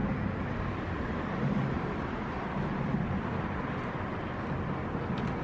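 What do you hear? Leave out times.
Busy city street ambience: steady traffic noise from passing cars, with a low rumble that swells and fades and a few faint clicks.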